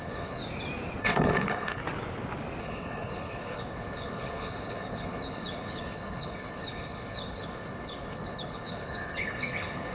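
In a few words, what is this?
arrow impact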